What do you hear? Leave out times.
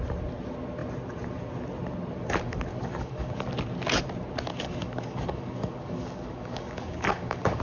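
Paper packaging being opened and handled: a padded mailer envelope and a small paper box rustling, crinkling and tearing in irregular spells.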